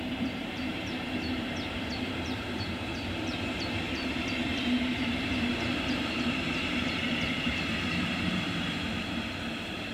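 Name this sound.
train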